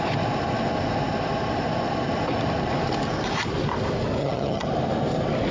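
Steady road and engine noise heard inside a car driving on a snow-covered road, with a few light clicks scattered through it.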